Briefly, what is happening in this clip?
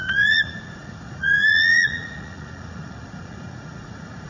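Bald eagle calling.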